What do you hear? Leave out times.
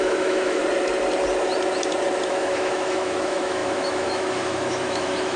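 G-scale garden-railway model diesel locomotive running with its freight train: a steady whine with track rumble that slowly fades.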